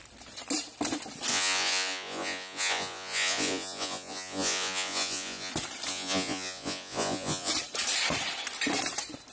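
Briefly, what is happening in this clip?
Steel plate armour clanking and rattling as two armoured fighters strike and grapple, with repeated sharp knocks of weapons hitting armour and a shield.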